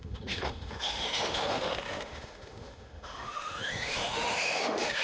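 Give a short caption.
Electric RC monster truck with a brushless motor driving on dirt and grass.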